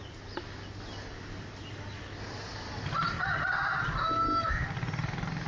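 A rooster crowing once, starting about two and a half seconds in and ending on a held note, over a low background rumble.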